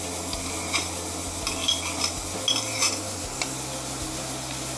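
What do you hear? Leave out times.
Scattered light clinks and taps of a utensil and soft boiled red chillies against a glass blender jar as the chillies are tipped in, over a low steady hum.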